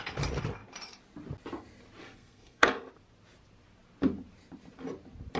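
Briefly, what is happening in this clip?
Metal and plastic parts of an old electric drill being handled and taken apart on a wooden workbench.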